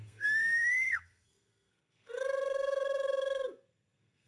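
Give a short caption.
Masked laughingthrush (poksay Hongkong) calling loudly. First comes a rising whistle that drops off sharply.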